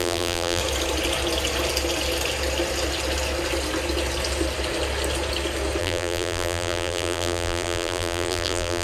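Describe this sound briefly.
Hot-spring water pouring steadily from a spout into a wooden open-air bath tub, a continuous splashing trickle into the filled tub.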